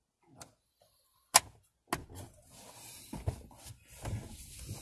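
Handling noise in a car's cabin: a sharp click about one and a half seconds in and another half a second later, then continuous rustling with soft knocks as the newly fitted steering wheel is handled and the driver shifts in his seat.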